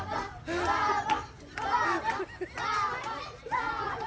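A group of children's voices calling out and talking over one another, one burst after another.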